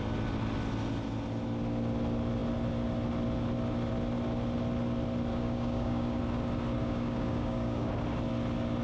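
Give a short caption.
Motorcycle engine running at a steady cruising speed, its note holding level.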